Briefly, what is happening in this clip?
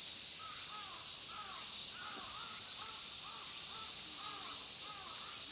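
Steady, high-pitched drone of an insect chorus, with crows cawing again and again underneath it.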